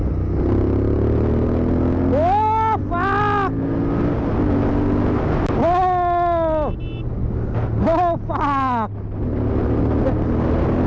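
Modified Royal Enfield Interceptor 650 parallel-twin engine under hard acceleration, its revs climbing in repeated rises through the gears, with wind rushing past. Over the engine the rider lets out several long, drawn-out yells.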